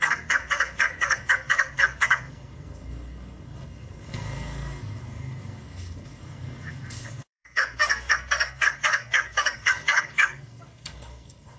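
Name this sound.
chukar partridge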